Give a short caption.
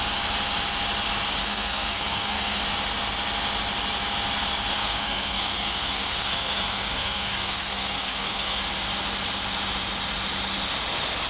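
Laser cutting machine cutting 5 mm leather: a steady hiss of rushing air from the machine.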